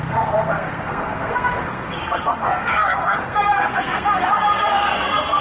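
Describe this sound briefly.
City street traffic at a busy crossing: vehicles running and waiting, with people's voices in the background.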